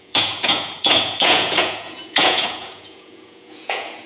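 A quick series of about six sharp knocks and clatters from hard objects being handled in a kitchen, each ringing briefly, followed by a fainter knock near the end.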